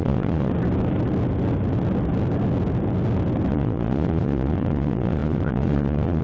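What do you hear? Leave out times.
Steady jet engine and airflow noise inside an airliner's cabin during the climb after takeoff, a deep, even rumble with no change in level.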